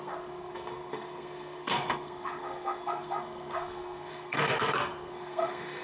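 Wooden pieces knocking on a wooden workbench: a single knock about one and a half seconds in, then a quick clatter of several knocks a little past halfway, as bent laminated frame parts and loose wooden strips are handled and set down. A faint steady hum runs underneath.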